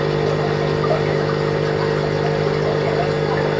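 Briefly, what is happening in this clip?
Aquarium pump or filter humming steadily, with water trickling and bubbling over it.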